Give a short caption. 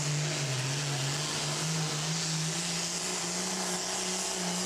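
Super farm pulling tractor's diesel engine at full throttle under heavy load, dragging the weight-transfer sled, with a steady engine note.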